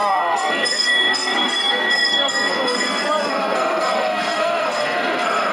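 A tram running past close by on its rails, with people shouting and cheering over it.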